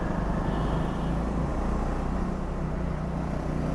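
Triumph Scrambler 400X's single-cylinder engine running steadily at low road speed, heard from on the bike, with wind and road noise over a low, even engine note.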